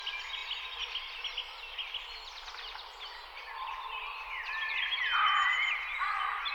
I made a similar recording in the same spot a year ago and wanted to compare the two bearing in mind the C19 lockdown. There are hardly any planes and the roads are a lot quieter. Sony M10
South East, England, United Kingdom, 25 April 2020, ~05:00